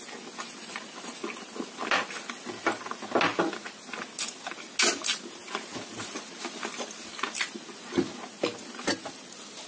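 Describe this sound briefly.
A person biting and chewing dry clay chunks close to the microphone.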